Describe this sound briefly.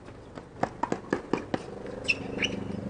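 Doubles tennis rally on a hard court: sharp racket strikes on the ball, irregularly spaced, mixed with short shoe squeaks.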